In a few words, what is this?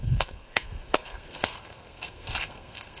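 clicks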